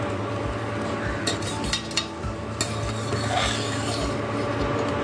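A spatula stirring and tossing cooked rice in a stainless steel pan, rustling and scraping, with a few sharp clinks where it knocks the pan.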